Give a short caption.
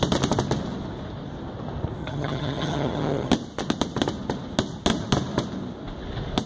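Fireworks finale barrage: aerial shells bursting in rapid volleys, runs of sharp bangs fired in quick succession over a continuous rumble of reports.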